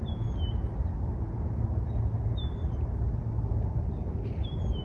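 A bird calling three times, about two seconds apart: each call a short, high whistle that slides down in pitch. A low, steady rumble runs underneath.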